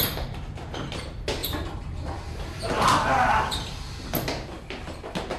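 A scuffle inside a toilet stall: repeated knocks and bangs against the stall walls and door, with shoes scuffing on the floor and a louder rush of noise about three seconds in.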